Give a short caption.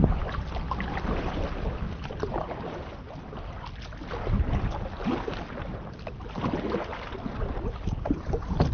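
Kayak paddle dipping and splashing in the river at an uneven pace, water dripping and slapping around the blades, over a low rumble of wind on the camera microphone.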